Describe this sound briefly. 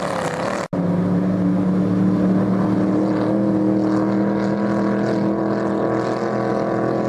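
Vintage hydroplane race boat's big-block engine with open exhaust running hard at racing speed.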